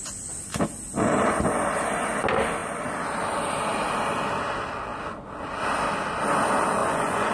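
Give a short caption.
Butane pencil torch hissing steadily.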